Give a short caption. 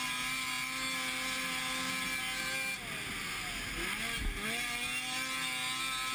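Snowmobile engine running at high revs under the rider, steady for long stretches. Its pitch falls and climbs back several times as the throttle is eased and reopened.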